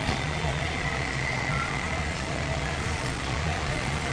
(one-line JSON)
{"title": "No., Fuhou Street, East District, Hsinchu City, Taiwan - Early Evening near the Moat Park", "date": "2019-08-13 18:01:00", "description": "From the three smokestacks sculpture at the moat park, a group of teenagers can just be heard talking as they wait for a bus. Waterfowl are also nearby. A man bangs pots, while cleaning them outside, at the yakiniku barbecue restaurant across the street. Stereo mics (Audiotalaia-Primo ECM 172), recorded via Olympus LS-10.", "latitude": "24.81", "longitude": "120.97", "altitude": "24", "timezone": "Asia/Taipei"}